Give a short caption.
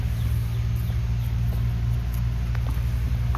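Steady low mechanical hum from a nearby running machine, with a few faint light clicks on top.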